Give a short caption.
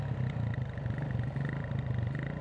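Small step-through motorcycle engine running steadily.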